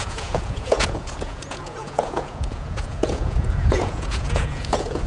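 Rubber soft tennis ball being struck by rackets and bouncing during a doubles rally: a series of sharp pops about once a second.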